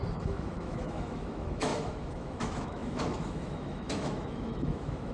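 A vehicle running with a steady low rumble, broken by sharp knocks or rattles about every second.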